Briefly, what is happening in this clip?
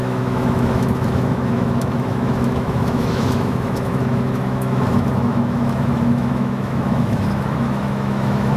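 Inside the cabin of a 1997 BMW E36 M3, its 3.2-litre straight-six and UUC RSC36 Corsa cat-back exhaust giving a steady cruising note over tyre and road noise. The note holds steady, with two brief dips late on. This steady-cruise sound is where exhaust drone would show.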